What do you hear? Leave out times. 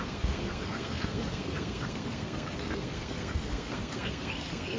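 A flock of waterbirds calling.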